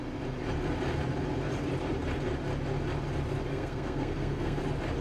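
Cabin noise inside a Scania K280UB city bus under way: the rear-mounted Scania diesel engine drones along with road rumble and light interior rattles, getting louder about a second in.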